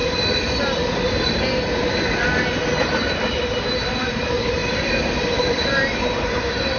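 Empty covered hopper cars of a long grain train rolling past at speed: a steady rumble of steel wheels on rail, with thin high ringing tones held over it.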